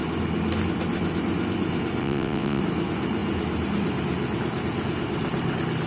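Steady low rumble of a gas burner under a pan of simmering chicken adobo broth, with a couple of light taps of the plastic spoon against the pan about half a second in.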